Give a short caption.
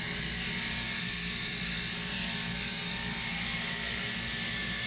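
Grizzly G0458Z 18/36 drum sander running on its first test run, a wooden board feeding through under the sanding drum.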